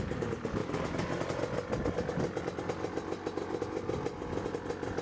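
1992 Suzuki RM250's two-stroke single-cylinder engine running steadily at low revs with a fast, even firing rattle as the bike rolls up and comes to a stop, then ticks over.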